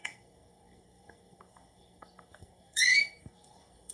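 Cockatiel giving one short, wavering, whistled call about three seconds in. A few faint clicks come before it.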